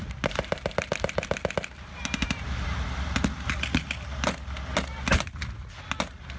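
Machine gun firing blanks: a rapid burst lasting about a second and a half near the start, then scattered single shots. Under the shots runs the low, steady sound of the tank destroyer's engine.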